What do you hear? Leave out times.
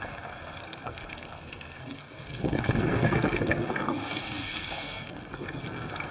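Scuba diver breathing through a regulator underwater: a hiss with each inhalation.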